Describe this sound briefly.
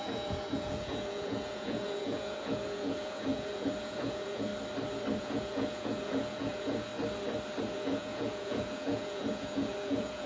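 3D printer running a print job: several steady whining tones over a fast, even pulsing chatter from its moving axes.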